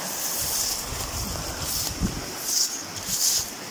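A shallow river riffle rushing steadily, with low wind buffeting on the microphone and a few short rustles of dry grass in the second half.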